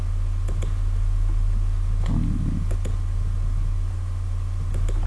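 Computer mouse clicking a few times, single sharp clicks spaced a second or two apart, over a steady low electrical hum.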